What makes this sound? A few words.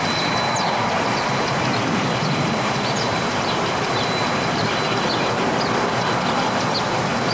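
ambience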